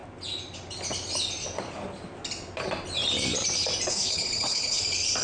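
A flock of caged lovebirds chirping and chattering, much louder from about two and a half seconds in. Light clicks of a plastic spoon and seed dropping into a plastic bowl are heard along with it.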